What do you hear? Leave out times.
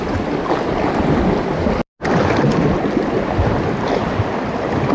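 Sea waves washing against a rocky shore, with wind buffeting the microphone.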